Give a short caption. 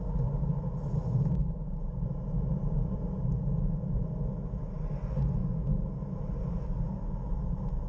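Steady wind rush buffeting the microphone of a bike-mounted camera during a fast road-bike descent, mostly a deep rumble with little high hiss.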